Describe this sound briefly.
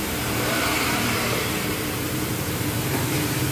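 Engines running steadily, their pitch rising and falling as they rev, with two swells.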